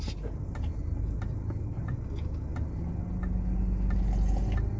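Close-up eating sounds: a slurp of ramen noodles, then chewing with many small wet mouth clicks. Near the end comes a sip of broth straight from a paper cup.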